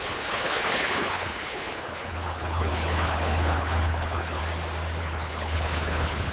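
Sea surf washing onto the beach, with wind buffeting the microphone; a low wind rumble grows stronger about two seconds in.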